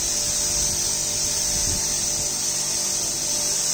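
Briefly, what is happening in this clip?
Pressure washer running, its high-pressure water jet hissing against a sailboat's hull as it washes a light slime layer off the painted bottom, over a steady motor hum.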